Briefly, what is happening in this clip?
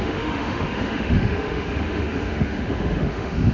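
JR East E235-1000 series electric train starting to pull away from the platform, its traction motors giving a faint whine that rises slowly in pitch as it gathers speed, over a low rumble.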